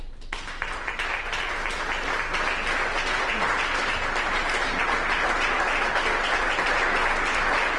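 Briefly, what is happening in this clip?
Theatre audience applauding.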